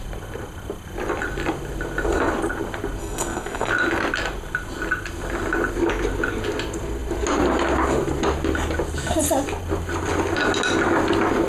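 Wooden toy tractor and trailer being pushed across wooden floorboards, its wheels rolling with light, scattered clicks and clatters.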